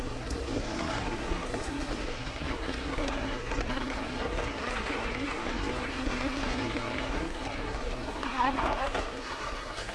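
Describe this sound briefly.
Mountain bike riding downhill at speed: wind rushing and rumbling over the camera microphone, with tyre noise and the odd knock as the bike runs over bumps.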